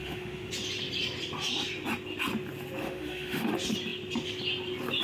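Cardboard parcel and its plastic packing tape being handled and picked at by hand, with a small cutter: a series of short clicks, crinkles and scrapes, the sharpest about three and a half seconds in, over a steady low hum.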